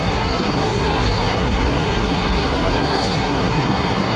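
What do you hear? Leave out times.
Jet airliner's engines running on the runway.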